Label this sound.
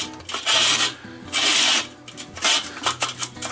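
grill ash sweep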